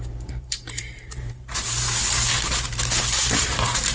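Tissue paper rustling and crinkling as it is handled and folded, with a few light ticks at first and a steadier crackle from a little before halfway in.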